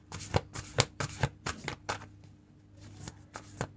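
Tarot cards being shuffled by hand, a quick irregular run of card flicks and taps that pauses about two seconds in and starts again near the end.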